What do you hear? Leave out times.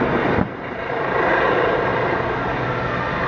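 Fireworks display heard from afar: a continuous dense crackling rumble that dips briefly a few times.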